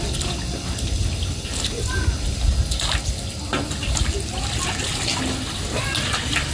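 Clothes being hand-washed in a metal basin: wet fabric sloshing and splashing in the water while a hose trickles water into the basin, with a few sharp splashes about three seconds in and near the end.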